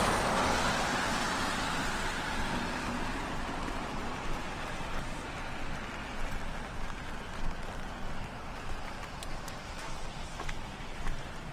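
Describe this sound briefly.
A Nissan minivan drives past on wet asphalt.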